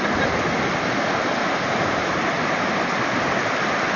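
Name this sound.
ocean waves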